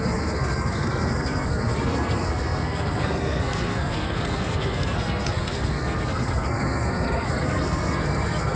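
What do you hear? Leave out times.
Steady, loud roar of a heavy hailstorm, hail and rain pouring down.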